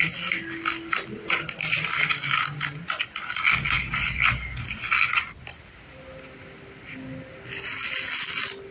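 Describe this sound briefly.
Fingers pressing and squishing bubbly, air-filled slime: a dense run of small crackling pops and clicks as the bubbles burst.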